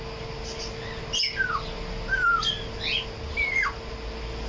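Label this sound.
parrot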